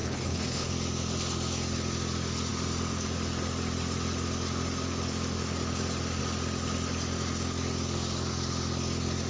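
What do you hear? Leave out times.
Massey Ferguson 1035 tractor's three-cylinder diesel engine running steadily under load, driving a belt-driven thresher that is threshing mustard: a steady engine drone mixed with the whirring of the threshing drum and belts.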